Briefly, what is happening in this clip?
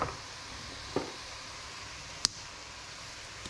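Spinach sizzling in a hot nonstick frying pan while a spatula stirs it, knocking and scraping against the pan now and then.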